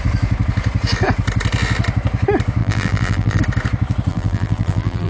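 Honda ATV engine idling with a steady, even, fast pulse.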